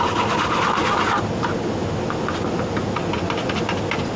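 Paintbrush stirring and scraping watered milk paint around a foam bowl: a dense, fine scratching for about the first second and a half, then only scattered light taps and clicks.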